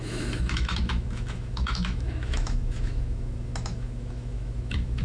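Computer keyboard typing: keys tapped in short, scattered runs as a word is typed, over a faint steady low hum.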